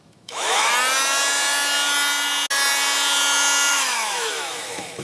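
Electric bone saw motor spinning up about half a second in to a steady high whine, with a brief break near the middle, then winding down with falling pitch and fading out.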